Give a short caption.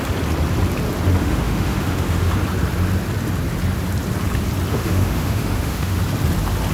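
Steady heavy rain in a thunderstorm, with thunder rumbling overhead.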